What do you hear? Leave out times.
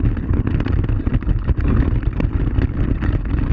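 ATV engine running steadily while the quad rides a rough gravel trail, with frequent short knocks and rattles from the bumps.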